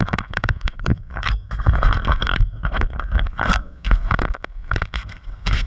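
Handling noise from a GoPro camera strapped to a bicycle pedal being adjusted by hand: irregular sharp clicks and knocks with rustling scrapes of fingers on the housing and mount.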